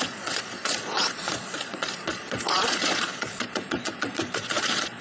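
Charcoal being crushed and pounded into powder with repeated sharp, crunchy strikes. The strikes are irregular at first, then settle into a quick even rhythm of about five a second.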